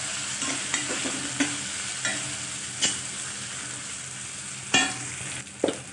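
A steel spatula stirring and scraping against a stainless steel kadhai, with repeated clinks, while onion-tomato masala fries and sizzles in oil. Two louder clanks come near the end.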